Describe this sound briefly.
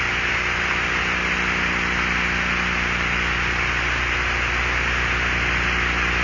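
Steady hiss and mains hum of an open radio or broadcast audio line between voice transmissions.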